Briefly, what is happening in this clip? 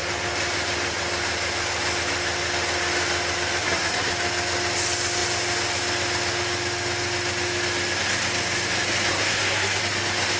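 GE Genesis P32AC-DM diesel locomotive running with a steady low hum and drone as it draws a Metro-North Shoreliner train slowly through the station.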